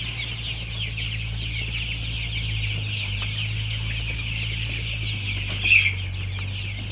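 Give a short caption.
A large flock of young chicks peeping constantly, many high chirps overlapping into a continuous chorus, over a low steady hum.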